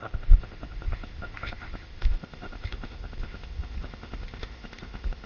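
Carbon Core Y6 coaxial hexacopter in flight, heard from its onboard camera: propeller wash buffets the microphone in gusty low rumbles over a steady high hum from the brushless motors and props.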